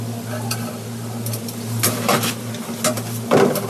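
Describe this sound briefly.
Scattered light knocks, taps and scrapes of a plastic sign and a tape measure being handled against a porcelain toilet tank.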